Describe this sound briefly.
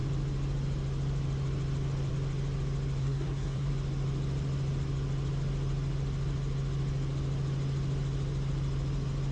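Helicopter in flight, running steadily: a loud, even drone with a strong low hum that holds at one pitch throughout.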